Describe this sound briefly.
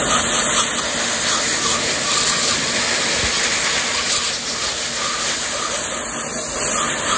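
Pressure washer spraying a jet of water onto an engine's rocker arm assembly to clean it.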